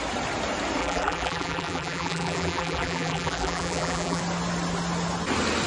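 Shallow rocky stream flowing over stones and tree roots: a steady rush of running water.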